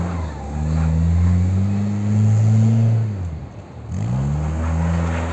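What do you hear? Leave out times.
Volkswagen Golf Mk2's engine revving up and dropping back over and over as the car slides around in circles on snow.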